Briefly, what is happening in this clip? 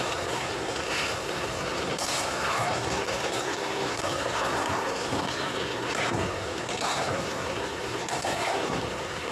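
Vegetable curry cooking down in a pan with a steady sizzling hiss.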